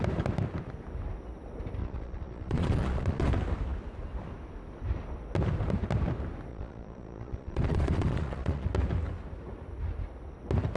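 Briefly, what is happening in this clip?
Japanese star mine fireworks barrage.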